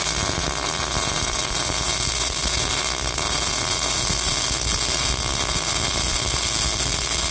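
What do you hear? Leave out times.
MIG welding arc from a Lincoln Power MIG 215 running 0.035-inch ER70S-6 steel wire under CO2 shielding gas, laying a bead on quarter-inch steel plate.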